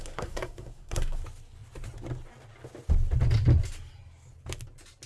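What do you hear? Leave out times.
Domestic sewing machine stitching around a pinned fabric circle, running in short bursts over a low steady rumble, with a few knocks as the work is handled.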